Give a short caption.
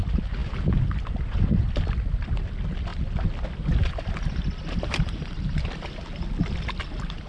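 Low wind rumble on the microphone and water against an inflatable float tube, with scattered small clicks and knocks from fishing tackle being handled.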